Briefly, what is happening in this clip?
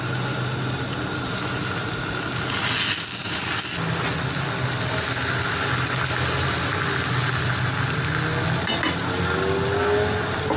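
Beaten egg sizzling in a rectangular tamagoyaki pan as a silicone spatula scrapes and turns the rolled omelette.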